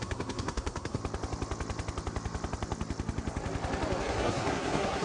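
Helicopter rotor chop: a rapid, even beat of short pulses over a steady engine hum.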